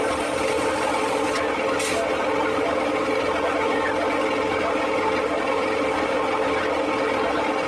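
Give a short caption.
A machine runs with a steady drone. Over it come rubbing and rasping sounds of hand work on the inside of a tractor-trolley tyre being readied for a puncture repair.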